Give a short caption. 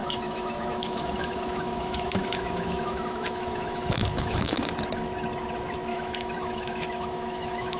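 Handling clatter on a workbench as a mixer is reassembled and turned over.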